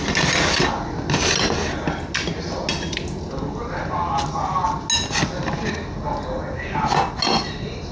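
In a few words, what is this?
tongs and dishes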